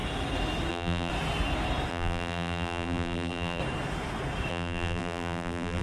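Steady background noise with a low rumble and a few faint high steady tones; no distinct event stands out.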